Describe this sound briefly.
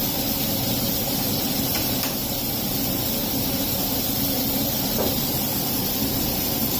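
Vegetables frying in a kadai on a gas stove: a steady sizzling hiss, with a few light clinks and taps of a knife and spoon scattered through it.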